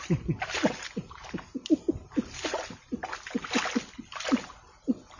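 Shallow muddy floodwater splashing and sloshing as hands and bare feet churn it, searching along the bottom of a ditch, in many short splashes, two or three a second.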